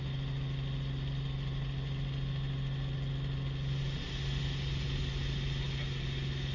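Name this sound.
helicopter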